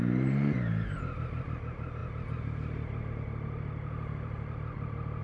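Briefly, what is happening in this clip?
Motorcycle engine heard from the rider's seat.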